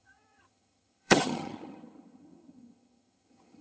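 A single shot from a Colt M4 TALO rifle in 5.56 mm, about a second in: a sharp crack whose echo trails off over about a second and a half.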